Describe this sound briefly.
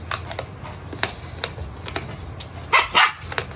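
Samoyed puppy barking sharply a few times, with a high whine between the barks.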